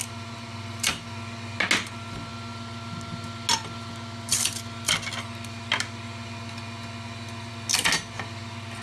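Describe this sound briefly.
Metal scraper and hands prying 3D-printed PLA parts off a printer's build plate: a scattering of sharp clicks, scrapes and knocks at uneven intervals over a low steady hum.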